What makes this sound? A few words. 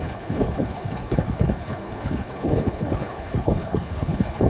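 voice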